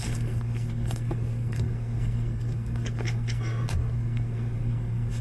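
Trading cards and a clear plastic card sleeve being handled: light scattered clicks and rustles, with one sharper click about four seconds in, over a steady low hum.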